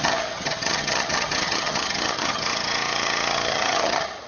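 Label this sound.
air chisel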